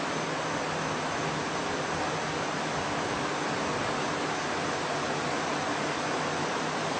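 A storm-swollen creek in flood, its brown water rushing over a road and spilling past a metal guardrail. The sound is a steady, unbroken rush of water.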